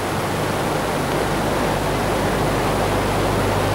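Steady hiss with a low hum underneath and nothing else: the noise floor of an old analogue tape recording.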